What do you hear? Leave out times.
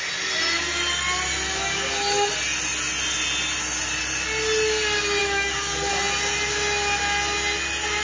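Handheld electric trim router whining as it trims the plywood edges of a subwoofer cabinet.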